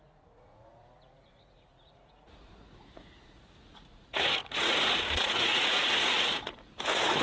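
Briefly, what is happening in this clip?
Crisp dried strawberry slices poured and slid off a metal tray onto another metal tray: a dry crackling, rattling rustle that comes in several pours.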